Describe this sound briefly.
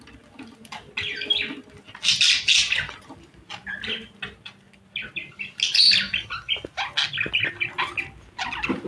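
Caged small parrots, a cockatiel and a budgie, chirping and squawking in many short high calls.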